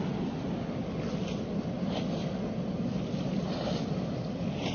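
Steady rush of water pouring through a weir's sluice gate, with faint hissy surges every second or so.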